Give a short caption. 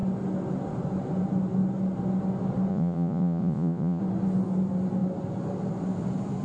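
Suburban electric train pulling out of an underground station platform.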